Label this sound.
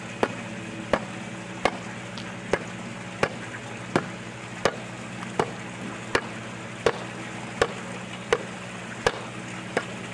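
hand tamper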